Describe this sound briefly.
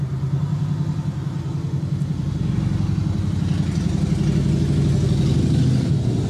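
Harley-Davidson motorcycle's V-twin engine running as the bike rides past.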